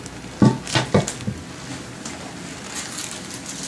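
Three sharp knocks about a second in, the first the loudest with a short ring: boxed band saw parts knocking as they are handled and set down, followed by faint rustling of packaging.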